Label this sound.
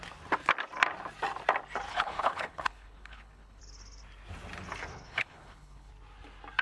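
drill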